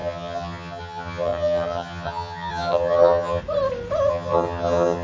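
Pakistani bully (Bully Kutta) puppy whimpering: a string of short, wavering whines that come thicker and louder after about two seconds.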